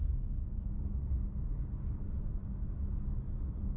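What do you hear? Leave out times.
Car driving, heard from inside the cabin: a steady low rumble of engine and tyres on the road.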